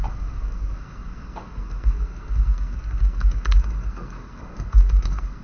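Typing on a computer keyboard: scattered, irregular keystrokes with a low rumble underneath.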